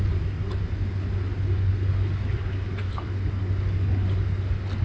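Steady low engine rumble with an even hum, as from a motor running close by.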